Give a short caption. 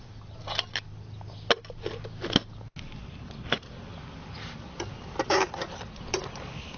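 Scattered sharp clicks and light knocks from handling ingredients and utensils around a metal cooking pot, over a steady outdoor background.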